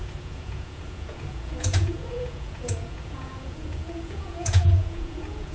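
Four computer mouse clicks over faint room tone, spread unevenly over about four seconds, the third the loudest.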